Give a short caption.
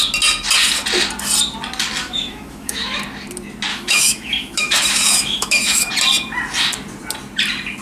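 Metal ladle scraping and clinking in a baking tray as thick warm custard is spread out into an even layer over biscuits: a run of short, irregular scrapes.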